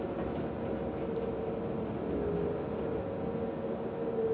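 Liebherr R9800 mining excavator's diesel engines and hydraulics running under load as the loaded bucket is moved, heard inside the operator's cab: a steady drone with a whine, swelling slightly near the end.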